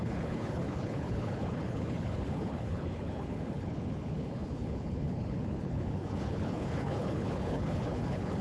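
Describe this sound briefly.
Sea surf washing onto the beach: a steady, dense noise of breaking waves that swells gently now and then, with wind rumbling on the microphone.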